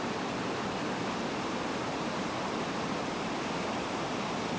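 Whitewater rapid rushing steadily: an even, loud wash of churning river water.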